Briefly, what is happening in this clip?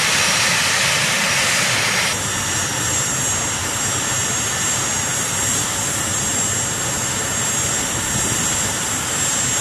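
A-10C Thunderbolt II's twin TF34 turbofan engines running, a loud steady jet noise with a high whine, its tone shifting abruptly several times.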